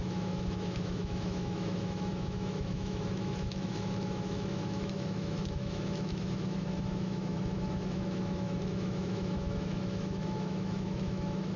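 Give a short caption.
Tractor running steadily under load, pulling an in-line ripper through corn stubble: an even engine hum with a steady hiss over it.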